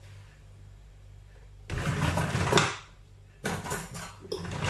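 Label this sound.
drawer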